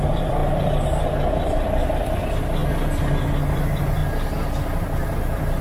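Volvo FH 500 truck's 13-litre straight-six diesel idling steadily, heard from inside the cab.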